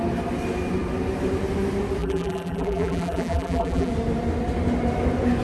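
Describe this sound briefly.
Sotetsu 9000 series electric train pulling out of a station past the platform, its Hitachi IGBT-VVVF inverter-driven motors whining in tones that climb slowly as it accelerates, over a steady rumble of wheels on rails.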